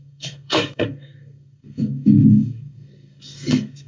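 Knocks and thuds of guitars being handled as an electric guitar is set down and an acoustic guitar is picked up and strapped on. The loudest is a thud with a short low ring about two seconds in, all over a faint steady low hum.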